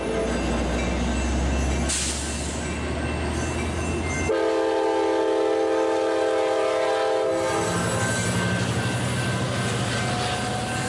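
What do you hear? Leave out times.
Amtrak California F59PHI diesel locomotive sounding its horn in three blasts as it departs and passes a grade crossing.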